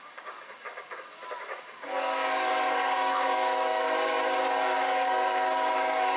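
Locomotive air horn sounding one long, steady multi-note blast, starting abruptly about one and a half seconds in, from an approaching train.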